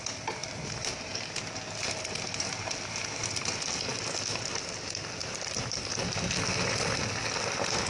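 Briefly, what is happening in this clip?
Thin egg-and-spring-onion omelette sizzling quietly in an oiled frying pan as it is rolled, with many small crackles and scattered light taps of the chopsticks and spoon against the pan.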